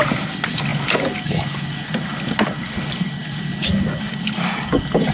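River water splashing and sloshing as people wade and work a fishing net, with two sharp knocks about a second and a half apart.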